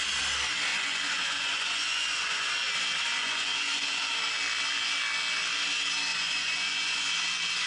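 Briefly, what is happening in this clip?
Handheld circular saw ripping through a sheet of 1-inch plywood.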